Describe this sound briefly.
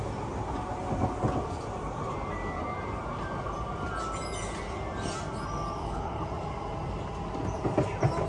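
Siemens C651 metro train running, heard from inside the passenger car.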